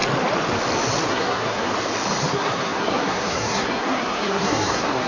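Creek water running steadily, a continuous rush. A fainter high hiss comes and goes about every second and a half, and there is one light click under half a second in.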